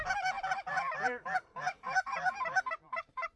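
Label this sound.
goose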